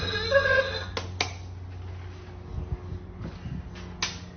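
A few sharp metallic clicks of hand tools being handled, two about a second in and two more near the end, over a low steady hum.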